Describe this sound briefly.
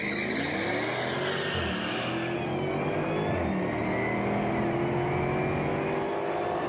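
Cars accelerating hard in a street race, engines revving up through the gears: the pitch climbs, dips at each shift and climbs again.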